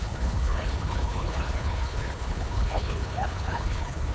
Tempelhofer Feld, Berlin, Deutschland - wind, field ambience
place revisited while quite some activity of people is audible
(Sony PCM D50, DPA4060)
Berlin, Germany, 8 November 2014